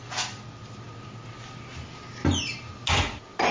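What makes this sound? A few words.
kitchen sink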